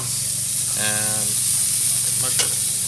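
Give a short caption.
Onions, mushrooms and bell pepper strips sizzling in a hot nonstick frying pan as they are stirred, a steady hiss with scattered clicks of the utensil against the pan. A steady low hum runs beneath.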